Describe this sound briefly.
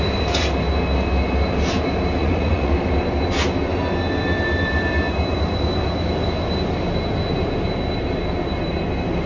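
Freight train rolling slowly past.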